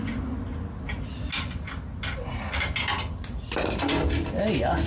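Hand tools clinking and clicking against metal while the exhaust pipe's nuts and clamps are undone, with two sharper clinks about one and a half and nearly four seconds in.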